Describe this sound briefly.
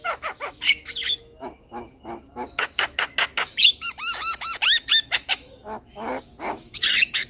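Young male Javan myna singing: fast runs of harsh clicking chatter and squawks mixed with short whistles that slide up and down in pitch, going on almost without pause.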